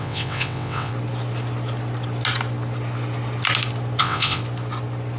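Small plastic clicks and taps as wire connectors and the plastic housing of an electric ice auger's control box are handled: one sharp click about two seconds in, and a quick cluster of clicks around three and a half seconds in.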